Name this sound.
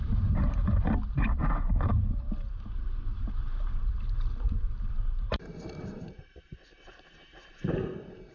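water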